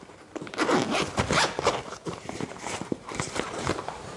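The zipper of a clamp meter's soft carrying case is pulled open and the meter is handled out of the pouch: a run of uneven rasping and rustling noises with small clicks.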